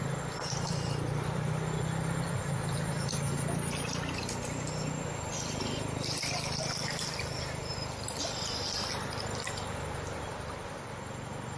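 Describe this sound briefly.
Steady rush of the Mahanadi river in flood.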